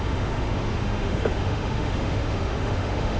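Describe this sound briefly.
Race car engine running steadily at speed along a straight, heard from inside the stripped cabin, with a heavy low drone of engine, road and wind noise.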